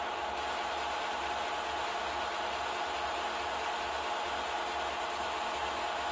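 Film projector running: a steady mechanical whir and hiss with a low, pulsing hum.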